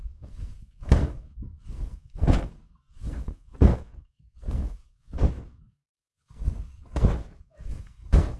Huge wing flaps for bird, dragon, dinosaur.
The sound of huge flapping wings. Bed sheets recorded with Oktava mk012 + Zoom F3.
dinosaur, dragon, flap, flapping, flight, fly, flying, monster, wing, wings